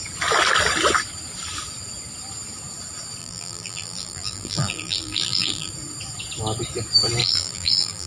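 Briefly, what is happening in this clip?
Steady high insect buzz, with a few brief splashes and rustles of a person wading in shallow water among reeds.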